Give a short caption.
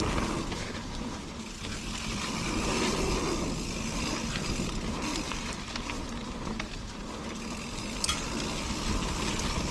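Mountain bike riding down a dirt singletrack: wind rushing over the microphone and tyres rumbling on the dirt, swelling and easing as the speed changes.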